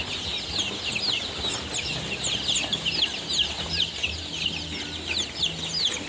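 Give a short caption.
A brooder flock of 18-day-old native village-chicken chicks peeping.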